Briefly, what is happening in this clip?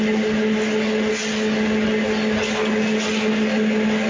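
High-speed angle bead roll forming machine with follow shear running in production: a loud steady hum.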